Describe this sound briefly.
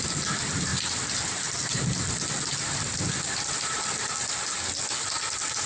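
Thunderstorm: steady rain hiss with thunder rumbling several times.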